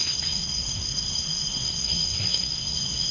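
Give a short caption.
Steady high-pitched drone of insects.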